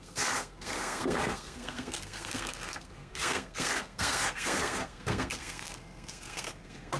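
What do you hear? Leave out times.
A hand scraping and brushing loose soil and dry dracaena bark scraps across a work surface, with dry bark rustling and knocking against a plastic pot. The scrapes are irregular, with a couple of sharp knocks.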